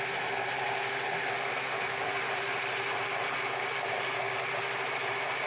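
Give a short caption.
Countertop blender motor running steadily as it blends eggs, garlic and oil into garlic mayonnaise.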